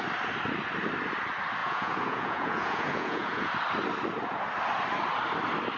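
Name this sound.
jet airliner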